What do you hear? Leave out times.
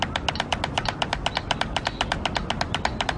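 Drumsticks striking a drum practice pad in fast, even strokes.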